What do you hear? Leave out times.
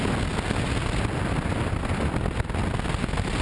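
Riding noise from a BMW F 800 GS parallel-twin motorcycle on a gravel road: steady wind rushing over the camera microphone, mixed with engine and tyre noise.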